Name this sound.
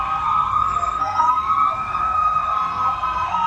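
police siren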